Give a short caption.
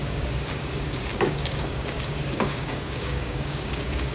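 Hair dye being worked by gloved hands: soft squishing and plastic-glove crinkling as dye is squeezed into a bowl and brushed through the hair.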